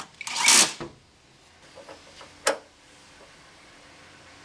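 Brief burst of a cordless drill driving a bonnet-strut bracket bolt, about half a second long and starting about half a second in. A single sharp click follows a couple of seconds later.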